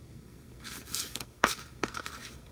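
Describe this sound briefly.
Pages of a photo book being turned by hand: faint paper rustles and swishes.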